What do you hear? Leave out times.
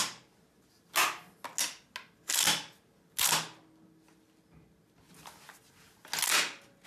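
A Beretta 1301 semi-automatic shotgun being loaded by hand: 12-gauge shells are pushed one after another through the loading port into the magazine tube, each giving a sharp metallic click, about fifteen clicks in all, some in quick pairs.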